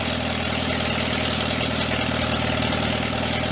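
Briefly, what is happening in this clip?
International 354 tractor's four-cylinder gas engine running steadily at idle.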